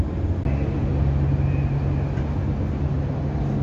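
A vehicle engine idling: a steady low rumble with a hum. A single sharp click comes right near the start.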